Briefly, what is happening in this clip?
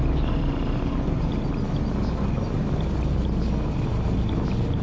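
Steady low outdoor rumble.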